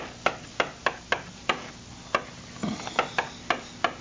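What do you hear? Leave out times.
Chalk writing on a chalkboard.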